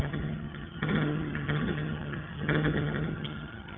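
Chalk scratching and tapping on a blackboard as a sentence is written by hand, over a steady low background hum.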